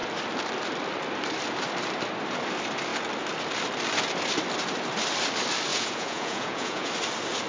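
Steady rush of a fast river, with aluminium foil crinkling and crackling in the hands from about one and a half seconds in as a sheet is handled.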